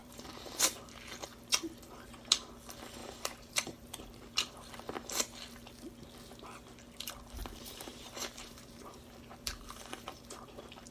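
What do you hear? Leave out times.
Biting and chewing kernels off an ear of boiled fresh sweet corn on the cob, close to the microphone.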